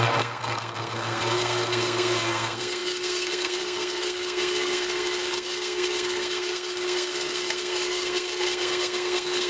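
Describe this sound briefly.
Drill press running at about 1900 RPM, its small bit milling into mild steel: a steady machine hum with the noise of the cut.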